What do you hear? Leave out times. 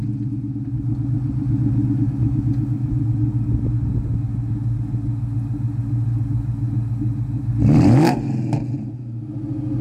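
Supercharged 4.6-litre V8 of a 2003 Mustang SVT Cobra.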